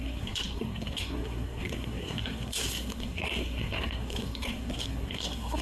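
Close-miked eating of spaghetti carbonara: pasta strands sucked in and chewed, with scattered wet mouth clicks and smacks.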